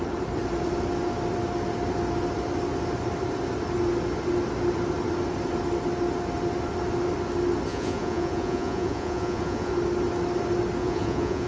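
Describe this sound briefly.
GE P32AC-DM dual-mode locomotive standing at the platform, giving off a steady hum with one held tone.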